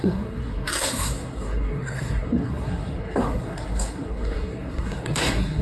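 Glasses and bottles being handled on a wooden table: a few soft, short clicks and knocks about a second apart, with a brief hissing noise about half a second in.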